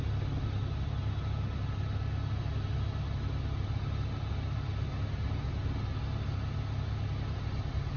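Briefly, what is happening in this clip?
Engine drone, loud and steady at a constant speed, deep and low-pitched.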